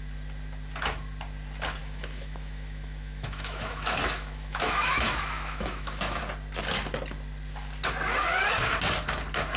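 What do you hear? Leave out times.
Toy RC monster truck's electric drive motor and gearbox whining in bursts, rising in pitch each time it speeds up, with knocks as the tyres climb over a corrugated cardboard ramp.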